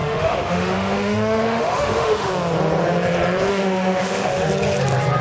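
Several folkrace cars' engines revving hard at once as the pack accelerates away from the start, their notes rising and falling as the drivers work through the gears.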